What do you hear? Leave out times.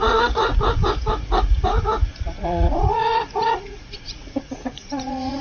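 Domestic hens clucking and calling.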